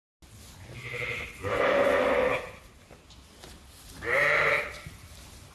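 Sheep bleating in a barn: a long bleat about one and a half seconds in and a shorter one near the end.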